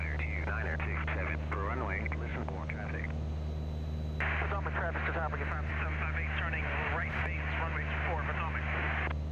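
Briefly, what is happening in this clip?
Steady drone of a Cessna 177 Cardinal's single piston engine and propeller in flight, heard inside the cabin, with no change in pitch.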